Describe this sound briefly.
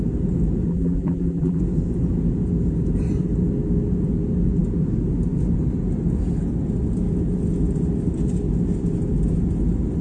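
Steady cabin noise of an Airbus A320 airliner in flight, heard from inside the cabin: a deep, even rush of engine and airflow with a low steady hum.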